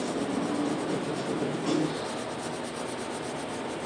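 Green coloured pencil shading on paper: a continuous scratchy rubbing of quick back-and-forth strokes.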